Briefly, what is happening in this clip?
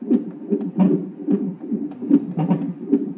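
Cardiotocograph's Doppler fetal heart monitor playing the unborn baby's heartbeat as rapid, even pulses, at a rate within the normal fetal range of about 150 beats a minute.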